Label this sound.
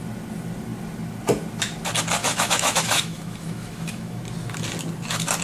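sandpaper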